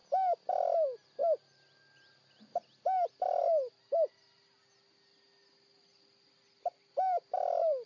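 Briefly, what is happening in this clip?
Spotted dove cooing.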